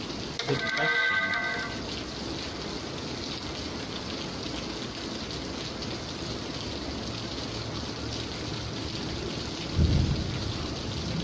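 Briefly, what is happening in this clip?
Heavy rain pouring steadily on a lawn and paved yard, a dense even hiss.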